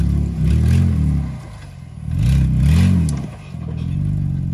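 Jeep Wrangler JK's engine revving in three surges as it crawls up a rock ledge, settling to a steadier run near the end.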